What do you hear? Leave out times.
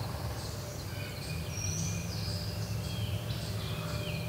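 Woodland songbirds calling in many short, high chirps and whistled notes over a steady low background rumble.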